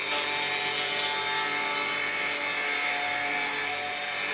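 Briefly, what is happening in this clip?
Electric router on a flattening sled, its motor running steadily while it cuts across a wooden slab.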